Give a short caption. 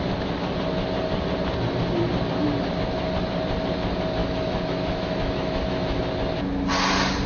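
Caterpillar C13 diesel of an Oshkosh concrete mixer truck idling, heard from inside the cab.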